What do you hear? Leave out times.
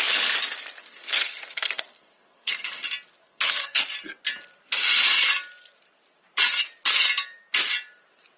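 A metal shovel scooping gravel from a wheelbarrow and tipping it over a perforated drain pipe, backfilling a French drain: gravel scraping and rattling, one scoop after another.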